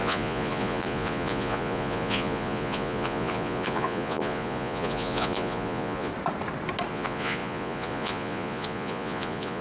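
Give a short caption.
Freshly lit kindling fire crackling and popping.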